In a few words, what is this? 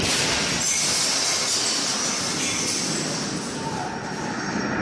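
explosion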